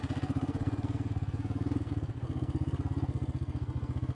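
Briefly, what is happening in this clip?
Motoland Legend 300 motorcycle engine pulling steadily at low revs on a rough dirt trail.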